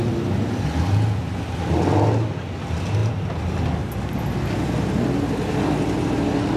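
Performance cars, among them a V8 Cadillac CTS-V coupe and a Shelby GT350 Mustang, driving past one after another, their engines rising briefly in pitch as each accelerates away.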